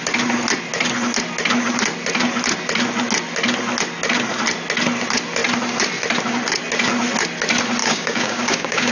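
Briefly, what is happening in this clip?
Pot labeling line running.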